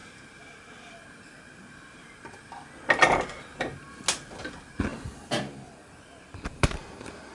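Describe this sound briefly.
A few separate knocks and clanks at the bench vise.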